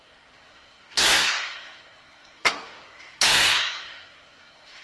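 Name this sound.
pistol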